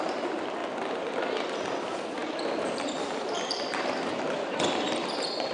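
Floorball play in a large sports hall: repeated short, high squeaks of players' shoes on the court floor and sharp clicks of sticks and ball, over a steady echoing din of movement and voices.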